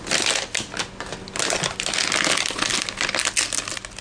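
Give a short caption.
Clear plastic packaging bag crinkling in irregular bursts as small plastic toy parts are pulled out of it and handled.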